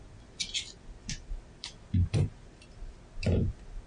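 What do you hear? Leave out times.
Light clicks and taps of a precision screwdriver and small parts while an iPhone SE 2020's display assembly is unfastened and lifted off.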